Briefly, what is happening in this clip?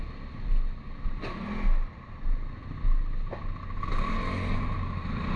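Street traffic: motorcycle and car engines going by, with uneven low rumbles on the microphone and a few knocks.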